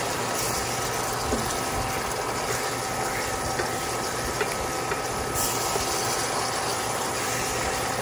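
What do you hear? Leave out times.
Pechay and shiitake simmering and sizzling in a stainless steel pot over a steady cooktop hum with a faint whine. A silicone spatula stirs the greens now and then, with a few short rustling swells and small taps against the pot.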